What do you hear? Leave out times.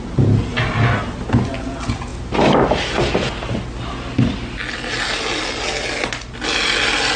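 Handling sounds of unboxing and assembling an HP M27fwa monitor: packaging rustling and rubbing, broken by sharp clicks and knocks of plastic and metal parts as the stand is fitted, a few of them loud.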